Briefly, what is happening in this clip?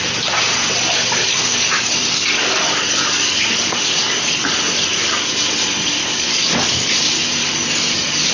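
A steady hiss with scattered light taps and clicks.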